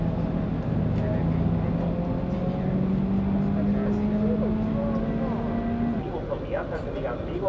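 A vehicle engine droning steadily and rising slowly in pitch, then cutting off about six seconds in, with voices underneath it.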